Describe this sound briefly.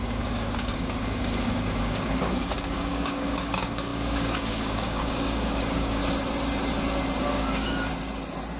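Caterpillar E120B hydraulic excavator's diesel engine running steadily under working load as it digs and loads earth and rock into a dump truck, with scattered knocks and clatter of rock.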